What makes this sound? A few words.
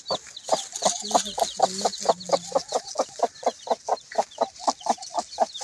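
hen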